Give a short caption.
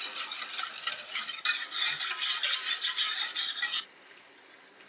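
Wire whisk beating a thin milk and egg-yolk custard mixture in a stainless steel pot.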